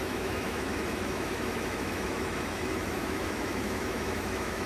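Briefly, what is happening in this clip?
Tea-leaf processing machines running, electric motors driving belts and rollers that carry green tea leaf. A loud, steady mechanical din that does not change.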